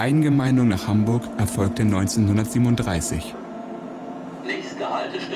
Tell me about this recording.
Fahrt der S-3 vom Hamburger Hauptbahnhof nach Wilhelmsburg sowie Exkurs Wilhelmsburg.